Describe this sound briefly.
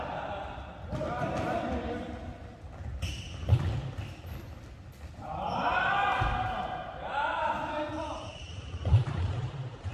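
Players' shouts echoing around a gymnasium during a futsal game.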